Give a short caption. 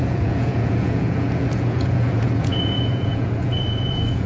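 Glass elevator car travelling, with a steady low machine hum.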